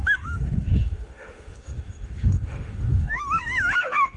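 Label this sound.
dog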